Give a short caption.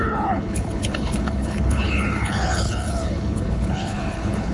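Several tabby kittens meowing to beg for food: a string of short meows that rise and fall, some overlapping.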